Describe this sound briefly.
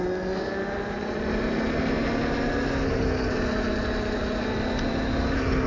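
Electric pit bike's 72-volt motor and drivetrain whining.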